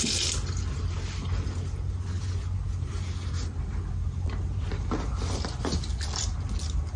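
Kitchen tap running into the sink, shut off sharply under half a second in. Then soft rustling and small clicks as a damp paper towel is handled and unfolded.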